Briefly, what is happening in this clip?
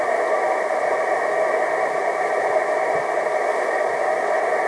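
Steady hiss from a Yaesu FTM-350 mobile transceiver's speaker, cut off above the voice range.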